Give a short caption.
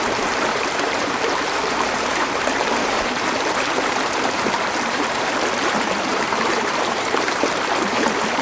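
Steady flowing water, an even rushing sound that does not change.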